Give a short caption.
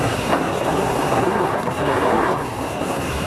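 Quadcopter drone's propellers running with a steady high-pitched whine, mixed with wind rushing over the onboard microphone.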